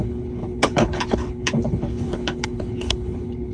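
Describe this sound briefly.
Scattered clicks and scraping of a fire alarm cable being handled and its outer jacket stripped back by hand.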